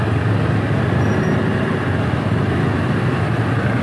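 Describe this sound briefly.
Scooter and motorcycle engines running at low speed in dense two-wheeler traffic, heard from a scooter riding among them.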